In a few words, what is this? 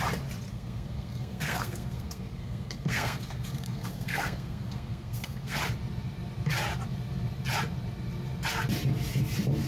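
water on hot metal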